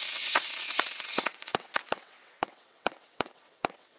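Consumer firework going off: a high whistle, falling slightly in pitch, over rapid sharp pops until about a second in. Then a string of irregular pops and crackles that grow sparser and fainter.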